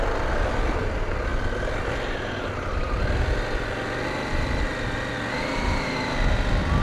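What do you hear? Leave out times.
Motorcycle engine running at road speed under heavy wind rumble on the rider's microphone.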